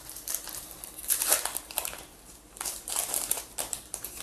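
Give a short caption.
Foil wrapper of a Topps baseball card pack being torn open and crinkled as it is peeled off the cards.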